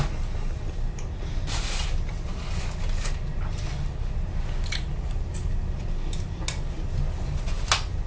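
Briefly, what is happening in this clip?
Scattered short clicks and crackles from a thin plastic clamshell tray and a crisp cream-puff shell being handled and pulled apart. Under them runs the ferry's steady low rumble.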